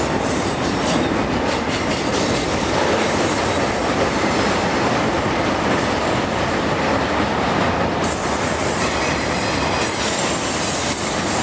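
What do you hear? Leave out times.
Intermodal freight cars rolling steadily past.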